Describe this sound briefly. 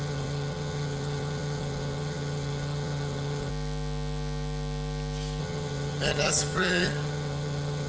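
Steady electrical mains hum from the sound system, a constant buzz of stacked low tones with no change in level.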